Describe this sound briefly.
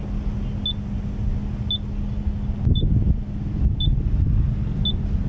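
Motorcycle engine idling steadily.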